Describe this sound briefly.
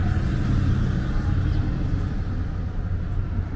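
Steady low rumble of a car's engine and tyres heard from inside the cabin as it rolls slowly along.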